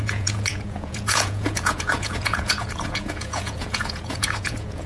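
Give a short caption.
Close-miked mouth sounds of biting and chewing braised pork with its skin and fat: irregular wet smacks and clicks, over a low steady hum.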